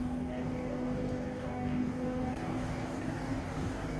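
Steady drone of a fishing boat's engine and deck machinery, with a constant low hum.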